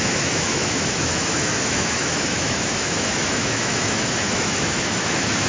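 Waterfall pouring down a rock gorge: a loud, steady rush of falling water.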